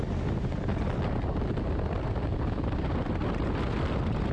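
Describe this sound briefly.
Steady rush of wind on the microphone over a Can-Am Ryker Rally three-wheeled motorcycle cruising at speed, its engine running under the wind noise.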